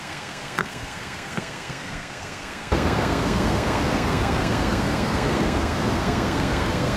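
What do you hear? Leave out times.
Steady rushing noise with no pitch to it, like fast water or wind on the microphone.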